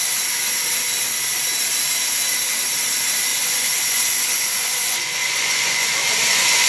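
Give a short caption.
Sawmill band saw running and cutting through a timber.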